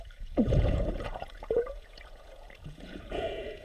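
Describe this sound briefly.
Muffled water sloshing and gurgling around a camera held just below the surface, with irregular knocks and splashes.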